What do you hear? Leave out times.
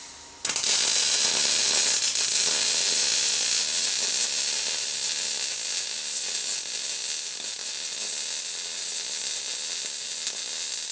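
MIG welder arc crackling and sizzling steadily as a bead is laid on a wagon axle.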